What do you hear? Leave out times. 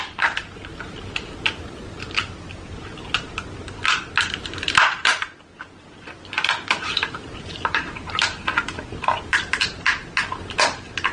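Kitchen shears snipping and cracking through a king crab leg's shell.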